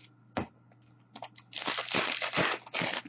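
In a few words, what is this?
card pack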